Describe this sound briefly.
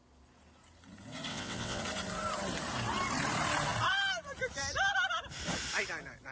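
Soundtrack of several short car clips cut one after another: car engine and road noise with voices.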